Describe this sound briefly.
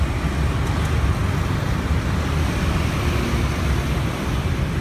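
Steady street traffic noise from passing motorbikes, a continuous low rumble.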